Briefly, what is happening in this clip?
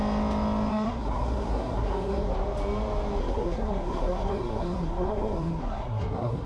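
Race car engine running hard.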